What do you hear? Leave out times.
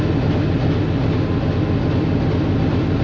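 German U-boat diesel engines running steadily: a dense, even low rumble with a fast regular beat.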